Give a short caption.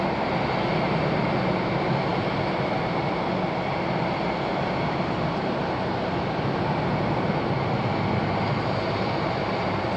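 Twin-engine Airbus A320-family jet airliner taking off, its engines at takeoff thrust giving a steady, loud noise as it rolls down the runway and climbs away.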